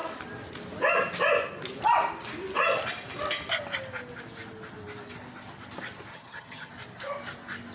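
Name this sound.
dog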